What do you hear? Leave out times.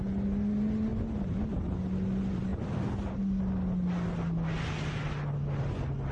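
Motorcycle engine running under way, its pitch sliding down and back up with the throttle.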